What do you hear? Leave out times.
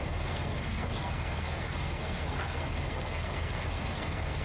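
Steady rain.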